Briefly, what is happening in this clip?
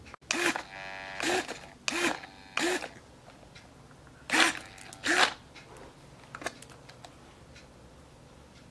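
Small littleBits hobby servo whirring in short bursts, usually two at a time, as the button is pressed and it swings the candy cup to let candy drop out.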